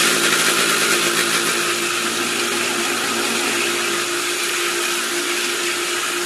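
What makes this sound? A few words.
boring machine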